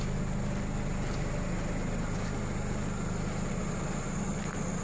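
2015 Nissan X-Trail's 2.0-litre four-cylinder petrol engine idling steadily, a low even hum, with a thin steady high whine above it and a single light click near the end.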